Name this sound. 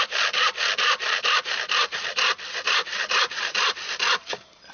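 hand saw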